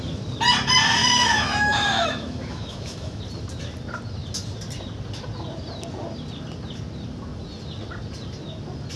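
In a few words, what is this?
bird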